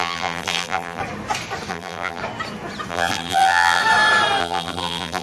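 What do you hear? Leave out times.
Chickens clucking among a flock of fancy breeds and roosters.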